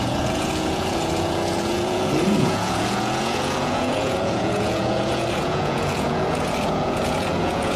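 A gasser drag car's engine accelerating hard down the drag strip, its pitch climbing after the launch, dipping once about two and a half seconds in, then climbing again.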